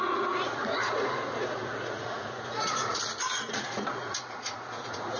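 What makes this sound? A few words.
clinks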